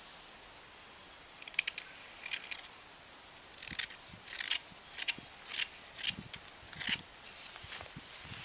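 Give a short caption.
Knife carving a green trembling aspen spoon blank: faint, short slicing and shaving strokes in quick irregular clusters, with brief pauses between them.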